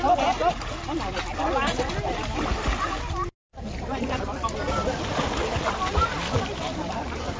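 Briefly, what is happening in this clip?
Children's voices and water splashing in a swimming pool.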